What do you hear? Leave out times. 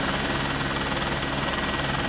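Helicopter hovering close by: a steady high turbine whine over the fast, even beat of the rotor blades.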